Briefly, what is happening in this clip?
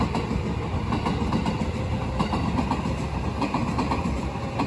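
A JR 211 series electric multiple unit passing, with a hum that rises steadily in pitch.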